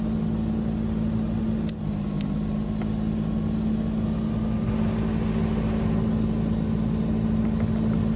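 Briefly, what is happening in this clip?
Pickup truck engine idling steadily under the open hood, with a few sharp clicks.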